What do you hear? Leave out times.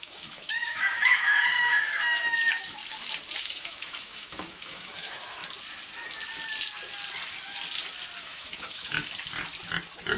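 Water from a hose spraying onto pigs and the concrete floor of their pen, a steady hiss.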